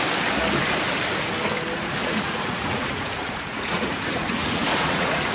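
Steady wash of sea water with wind on the microphone.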